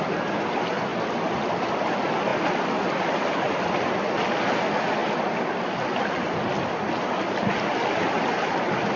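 Steady rushing noise of choppy harbour water with wind on the microphone, and a few louder gusty bumps near the end.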